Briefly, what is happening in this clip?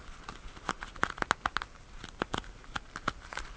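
Mesh stress ball filled with water beads squeezed and kneaded by hand, giving crackling, crinkling squishes and small clicks.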